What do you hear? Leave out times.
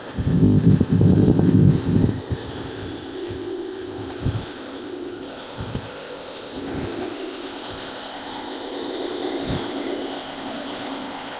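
Electric radio-controlled model airplane flying overhead: a steady motor and propeller whine that drifts slightly in pitch.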